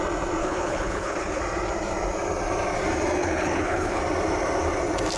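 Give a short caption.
Jetboil camping stove's gas burner running with a steady roar as it heats water.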